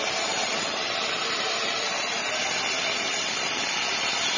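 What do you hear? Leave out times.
CNC plasma cutting torch cutting a square steel tube.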